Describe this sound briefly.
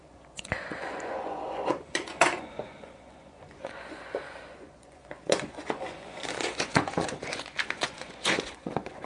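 Clear plastic shrink-wrap being picked at, torn and peeled off a cardboard box, crinkling in irregular stretches.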